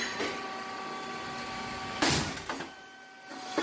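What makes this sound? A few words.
rice cake machine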